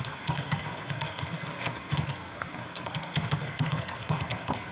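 Typing on a computer keyboard: quick, irregular keystrokes that stop shortly before the end.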